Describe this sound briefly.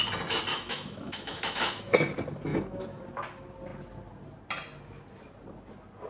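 Cutlery clinking against plates and dishes in irregular, scattered clinks, as at a meal.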